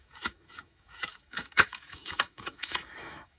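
Scattered light clicks and soft rustles of plastic zip envelopes and pages being handled and turned in a ring-bound cash binder. The sharpest click comes a little under one and a half seconds in.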